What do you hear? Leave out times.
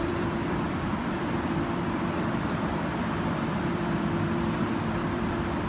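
Steady running noise of an EPDM foam insulation pipe production line, its conveyor and drive machinery working continuously.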